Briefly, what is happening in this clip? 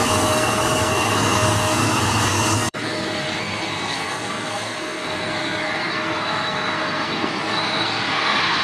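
Jet engines of taxiing airliners running at low power. First an Embraer regional jet's turbofans whine steadily.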